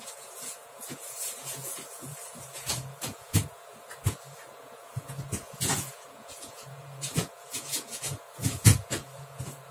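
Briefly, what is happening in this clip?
Someone rummaging through stored things, with irregular knocks and clatters.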